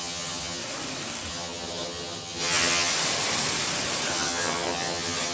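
Tall flambé flames over a board of steaks burning with a steady rushing hiss, which suddenly grows louder and sharper about two and a half seconds in.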